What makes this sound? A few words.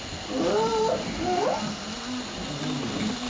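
puppy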